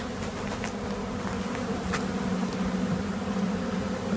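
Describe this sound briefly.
Honeybees buzzing around an open hive, a steady, faint hum, with a few faint taps.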